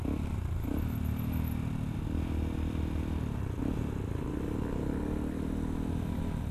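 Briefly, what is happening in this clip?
Yamaha WR155R's single-cylinder engine running under way, its pitch rising and falling again and again with the throttle.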